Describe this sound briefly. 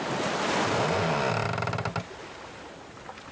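Ocean waves washing in slow surges while the timbers of a wooden sailing ship creak, with a few sharp knocks.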